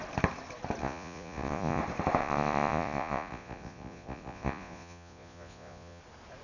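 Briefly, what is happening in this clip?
Paintball markers firing.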